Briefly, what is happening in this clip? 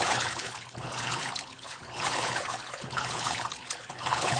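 Electrolux LTM15 top-load washing machine agitating a load in its wash cycle.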